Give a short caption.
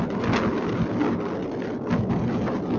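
Fireworks going off all over the city at once: a continuous din of many distant bangs and thuds, thick with crackling and sharp pops, with no let-up.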